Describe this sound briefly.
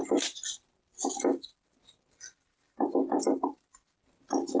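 Handling noises as a small plastic orchid basket is pressed down into a wooden slatted basket lined with coco husk and chunky bark: repeated short knocks and rubs of plastic against wood, with the bark and husk crackling and rustling.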